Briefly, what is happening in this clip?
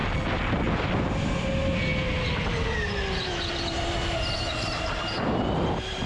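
Go-kart running at speed, heard from the driver's seat: its motor's whine rises and falls in pitch as the kart speeds up and slows, over a steady rushing noise.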